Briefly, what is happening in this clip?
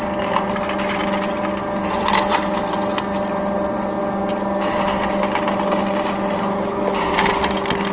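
Platter ski lift, a 1967 Städeli (WSO) surface tow, running while a skier rides it uphill: a steady mechanical hum with several tones, skis sliding over the snow, and a few short knocks.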